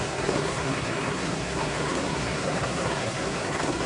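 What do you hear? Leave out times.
Shallow mountain stream flowing and trickling steadily over and between rocks.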